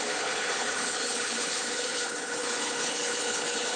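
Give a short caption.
Band saw ripping lengthwise through a log fed on a Little Ripper sawmill sled: a steady cutting sound over the saw's hum.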